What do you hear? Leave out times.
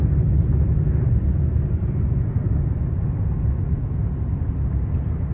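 Cabin noise inside a moving Nissan car: a steady low rumble of tyres on the road and the engine.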